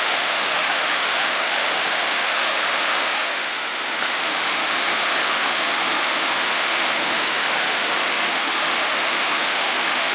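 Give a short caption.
Small waterfall pouring into a rock pool.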